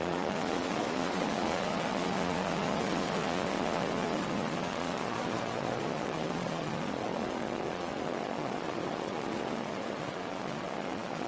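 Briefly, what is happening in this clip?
Lockheed P-38F Lightning's twin Allison V-1710 liquid-cooled V-12 engines running together, loud and steady.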